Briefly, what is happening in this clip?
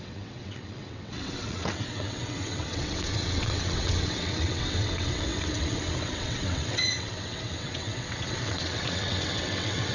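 Pot of water boiling on a gas stove burner, a steady bubbling.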